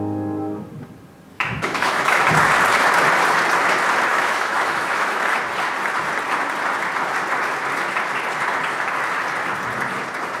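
A grand piano chord dies away, then after a brief pause audience applause breaks out about one and a half seconds in and continues steadily, thinning out near the end.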